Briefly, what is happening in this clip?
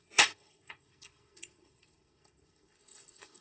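Small ticks and clicks of eating by hand from a steel plate.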